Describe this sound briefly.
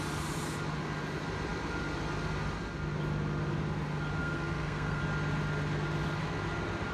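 Steady low hum of an idling city bus engine close by.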